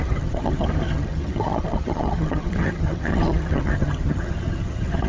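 Close handling noises of clicks, scrapes and jacket rustle as a hard-bodied lure is worked out of a bass's mouth by hand, with a louder rustle about three and a half seconds in.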